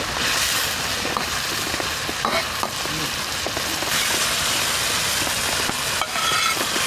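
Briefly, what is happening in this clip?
Beef and bell peppers stir-frying in a steel wok: a steady sizzle, with a metal ladle scraping and now and then clacking against the pan as it is stirred.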